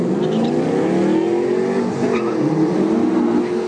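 Two Chevrolet Camaro SS V8s accelerating hard away down a drag strip. The engine note climbs steadily in pitch, drops at a gear change about two seconds in, then climbs again.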